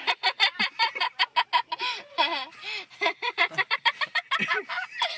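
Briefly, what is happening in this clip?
A person imitating a chicken.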